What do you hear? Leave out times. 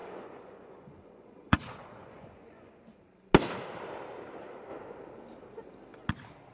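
Dominator aerial fireworks firing shot after shot: a sharp launch bang.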